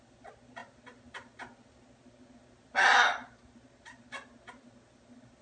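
Blue-and-gold macaw giving one short, harsh squawk about two and a half seconds in, with a few faint clicks before and after.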